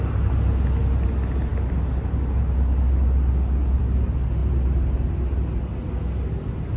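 Steady low rumble with a faint even hiss above it, and a brief click at the very start.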